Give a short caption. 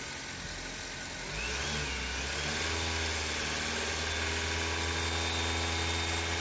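2007 Honda Civic's four-cylinder i-VTEC engine idling steadily just after starting.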